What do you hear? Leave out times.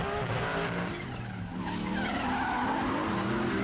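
Two drift cars sliding in tandem: engines revving hard, their pitch rising and falling, over steady tyre screech and skidding.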